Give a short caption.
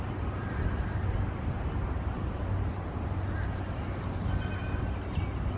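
Outdoor street ambience: a steady low rumble of street noise and wind on the microphone.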